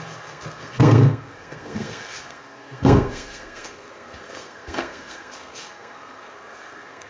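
Two loud knocks about two seconds apart, then a fainter third, each with a short echo in a small room.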